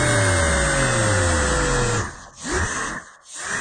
HyperSpeed Charger Malfunction
It looks like the win will go to Danny Zucco, as I blew my HyperSpeed-Charger . ...Next time.
engine, fast, hyper, hyper-charger, hyperspace, hyperspeed, jet, loss, malfunction, off, propulsion, speed, super-charger, then, turbo-charger